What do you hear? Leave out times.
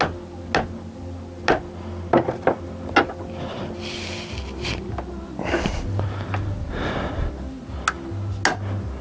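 Metal hand tools knocking and clinking against each other and the workbench as they are picked up and put down: about a dozen sharp, irregular knocks, with a few short bursts of rustling as things are shifted about.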